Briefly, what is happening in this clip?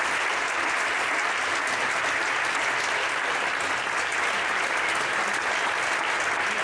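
Concert audience applauding steadily, a dense even clapping right after the orchestra's final note.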